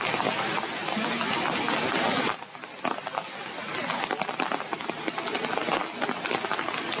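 Rain falling on leaves and branches: a steady hiss with many separate drops ticking, dropping briefly quieter about two and a half seconds in.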